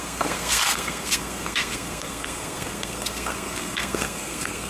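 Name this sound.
model jet engine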